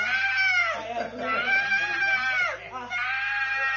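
A man's voice bleating like a goat: three long, drawn-out cries, each rising and then falling in pitch.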